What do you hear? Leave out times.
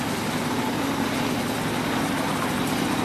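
A parked semi truck's engine idling with a steady low hum.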